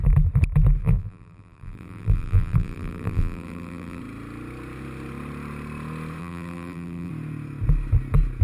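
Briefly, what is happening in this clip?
Honda FourTrax ATV's single-cylinder engine running while riding a dirt trail, its pitch rising and falling with the throttle. Clusters of loud low thumps and knocks break in several times.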